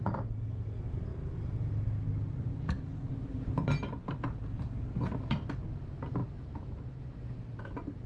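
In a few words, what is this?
circular saw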